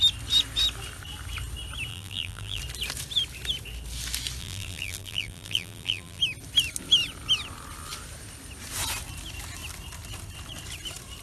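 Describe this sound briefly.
Duckling peeping.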